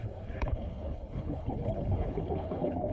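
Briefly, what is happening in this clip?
Underwater audio of scuba diving, muffled through a camera housing: the rumbling gurgle of a diver's regulator and exhaled bubbles.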